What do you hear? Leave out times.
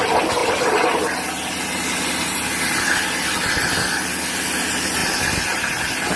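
CNC plasma cutter cutting 5 mm mild steel: a loud, steady hiss from the arc and air jet over a steady machine hum.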